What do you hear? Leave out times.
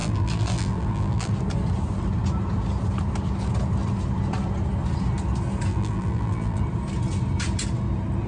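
Steady cabin drone of a parked Boeing 737 MAX 8, its air-conditioning blowing through the cabin, with a faint steady tone. A few sharp clicks and taps from hands on the seat fittings and the drinks table.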